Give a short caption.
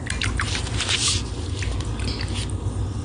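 Wooden stick stirring water in a small glass bowl.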